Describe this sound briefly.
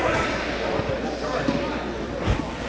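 Ice rink ambience during a stoppage in play: faint distant voices and chatter echoing in a large arena over a steady low hum.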